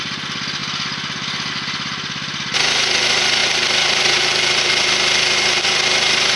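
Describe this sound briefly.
Portable sawmill's engine running steadily under load while cutting a log.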